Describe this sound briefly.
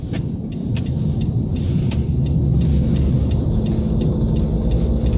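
Car cabin road noise while driving on snow-covered streets: a steady low rumble of engine and tyres, heard from inside the car, with a few faint clicks.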